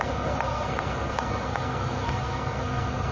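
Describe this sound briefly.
Aerial ladder fire truck's engine running steadily with a steady high whine while the hydraulic ladder raises.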